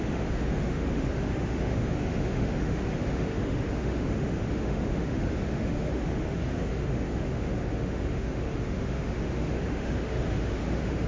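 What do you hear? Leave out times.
Steady, deep hiss-like noise with no distinct events, heaviest in the bass and thinning toward the highs. It is attributed to the Soviet Venera 14 lander's surface recording on Venus.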